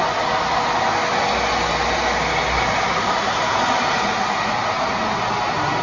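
Handheld hair dryer running steadily: a constant rush of blown air with a faint steady hum underneath.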